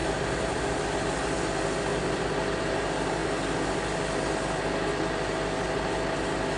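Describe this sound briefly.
A steady engine runs without change, most likely driving the pump that feeds the hoses, under a constant hiss of high-pressure water jets spraying onto the street.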